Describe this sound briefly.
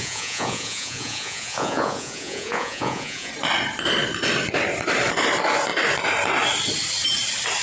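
Hammer striking an axe wedged under the edge of a floor tile.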